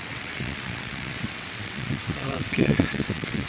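Rainstorm wind and rain, with gusts buffeting the microphone in irregular rumbling bursts that grow stronger in the second half.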